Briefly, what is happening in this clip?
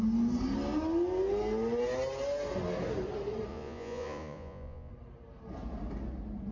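Lamborghini Aventador SV Roadster's V12 with a Capristo exhaust accelerating hard.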